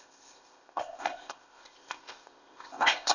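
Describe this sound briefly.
Aluminium parts of a Trangia 27 spirit stove knocking and rattling together as the windshields, burner and pan are fitted.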